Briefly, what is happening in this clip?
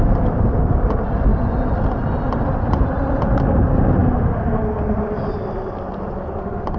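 Lankeleisi X3000 1000 W e-bike riding along, its motor giving a steady hum over tyre and wind noise, with scattered clicks and rattles.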